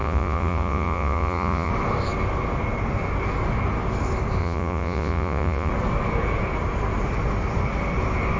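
Transperth B-series electric train running steadily at speed, heard from inside the carriage: a constant rumble of wheels on rail with a steady whine over it.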